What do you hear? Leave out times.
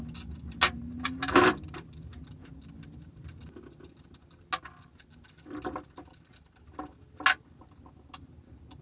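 Steel-on-steel clinks, clicks and knocks from hand tools and small screws as an old bench vise is taken apart by hand, its jaw plates and screws set down on a wooden board.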